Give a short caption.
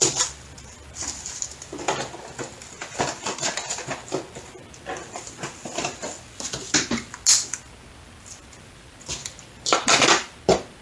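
Small plastic zip bags being handled, opened and pressed shut, with tiny resin diamond painting drills shifting inside: irregular crinkles and rustles with a few sharp clicks.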